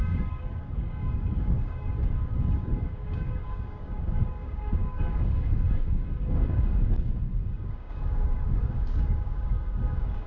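Steady machine hum made of several even tones, over a low, uneven rumble.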